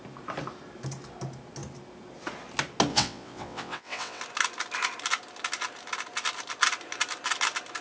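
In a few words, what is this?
Rubik's cube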